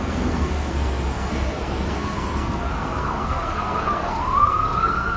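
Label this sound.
siren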